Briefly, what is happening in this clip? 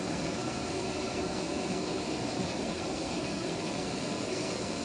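Steady rumbling hiss with faint steady tones from the denatured-alcohol stove's flame and the water in the titanium kettle, heating up to a rolling boil.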